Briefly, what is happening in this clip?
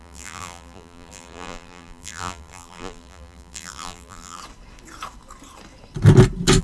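Close-miked chewing of a mouthful of ice.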